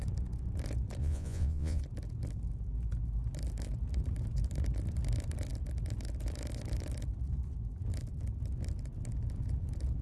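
Vehicle engine and road noise heard from inside the cabin while driving, a steady low rumble with frequent short rattles and knocks.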